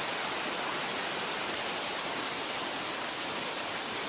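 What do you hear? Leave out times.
Waterfall.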